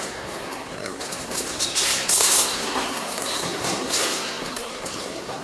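Épée fencers' footwork on the piste: shoes tapping and stamping in quick, uneven steps, with a sudden thud near the end as one fencer goes down during the touch.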